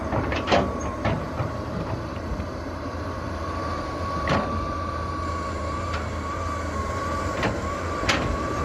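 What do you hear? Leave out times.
John Deere 380G tracked excavator working: diesel engine running under load with a steady, slightly wavering high hydraulic whine, and scattered sharp clanks as the bucket digs into a dirt pile and swings.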